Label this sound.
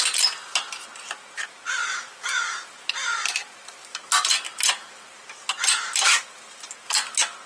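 crow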